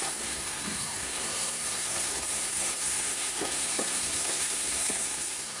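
Small shrimp frying dry with onion and capsicum in oil in a pan, sizzling steadily while a wooden spatula stirs and scrapes them. The shrimp are well fried and almost done.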